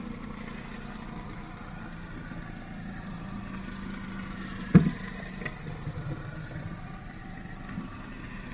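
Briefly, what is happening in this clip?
Metal fidget spinner whirring steadily on its bearing while held by the centre cap. A few sharp clicks break in.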